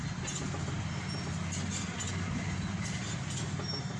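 Marker pen scratching and squeaking in short strokes on a whiteboard as words are written, over a steady low background rumble.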